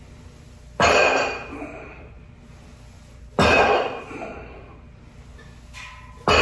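Weight plates on a loading pin set down on the floor three times, about every two and a half seconds, each a sharp clank that rings briefly: the bottom of each deadlift rep.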